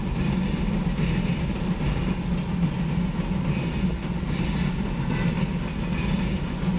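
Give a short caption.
Freight train cars rolling past: a steady, loud rumble of steel wheels on rail with occasional clicks over the rail joints.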